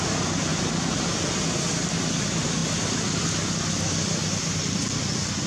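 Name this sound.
background noise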